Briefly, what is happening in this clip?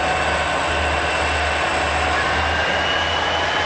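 Diesel locomotive running under way, heard from on board: a steady loud noise over a throbbing low rumble.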